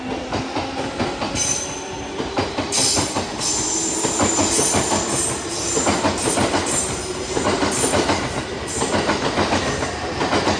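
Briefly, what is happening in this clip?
E231 series 1000-subseries electric multiple unit pulling away and accelerating past.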